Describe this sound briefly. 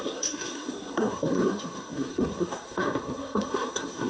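Cast iron skillet handled and hung on a wall hook: irregular light clatter with a few sharp knocks and clanks as the pan meets the hook and the wooden boards.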